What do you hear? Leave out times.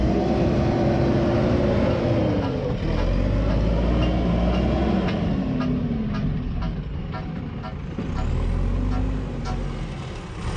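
JCB 3DX backhoe loader's diesel engine running under load as the machine works.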